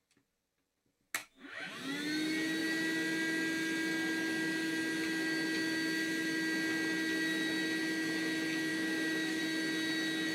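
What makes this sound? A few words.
vacuum cleaner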